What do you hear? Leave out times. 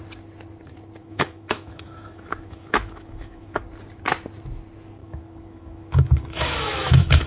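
Scattered clicks and knocks of plastic casing parts being handled and pressed together.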